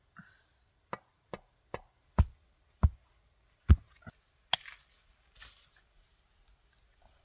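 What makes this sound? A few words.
chopping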